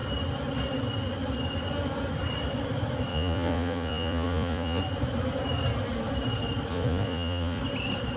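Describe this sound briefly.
Asian honey bees (Apis cerana) buzzing steadily around an open hive box and loose honeycomb, with a high, pulsing insect chirp behind them.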